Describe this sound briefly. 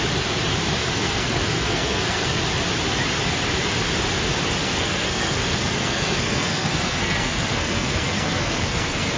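Steady rushing of water in a rocky creek with rapids, an even hiss that holds at one level throughout.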